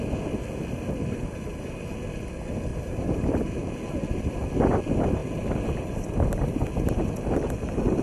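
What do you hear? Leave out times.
Crowd voices outdoors over a steady low rumble.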